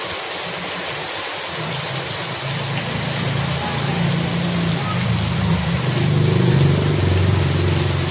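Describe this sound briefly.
Heavy rain pouring onto a wet paved street, a steady hiss.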